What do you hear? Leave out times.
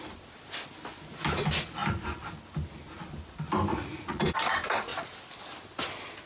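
Clicks, knocks and clunks of metal and plastic parts as a gas boiler's gas connection is undone and its fan and burner door assembly is worked loose and pulled out.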